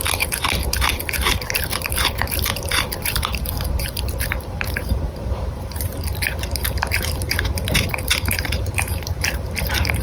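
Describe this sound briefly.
Chihuahua puppy gnawing on a hand-held chew stick: faint, irregular crunching and clicking of its teeth on the chew.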